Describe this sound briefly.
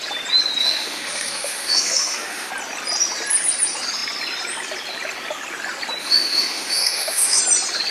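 Running water, a steady stream-like rush.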